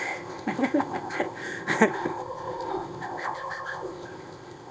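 A grey cat meowing repeatedly while it is scratched on its head and back. A few short calls come about a second in, then a long drawn-out meow a couple of seconds in, and another shortly after.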